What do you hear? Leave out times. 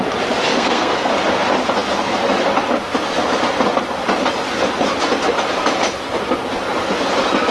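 Railroad car rolling along jointed track, heard from on board: a steady rumble with frequent sharp clicks of the wheels over rail joints.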